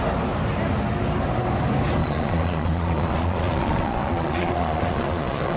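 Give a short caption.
Disneyland monorail train coming in on its overhead beam: a steady electric hum with a faint high whine, growing gradually louder.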